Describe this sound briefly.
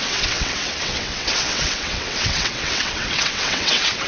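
A Staffordshire bull terrier sniffing and snuffling with her nose to the ground, over a run of short rustles.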